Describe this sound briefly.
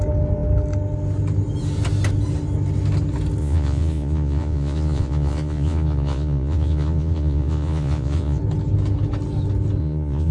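High-speed train running: a steady low rumble with a few faint steady tones above it and scattered small ticks and rattles.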